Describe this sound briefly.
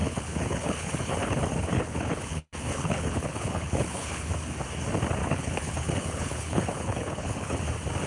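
Dive boat under way at speed: a steady low engine drone under the rush of churning wake water, with wind buffeting the microphone.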